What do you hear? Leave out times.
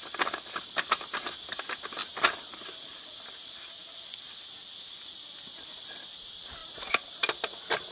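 A steady high insect drone with scattered sharp metal clicks.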